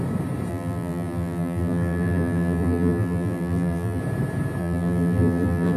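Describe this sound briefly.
Helicopter engine and rotors running steadily, heard from on board in flight.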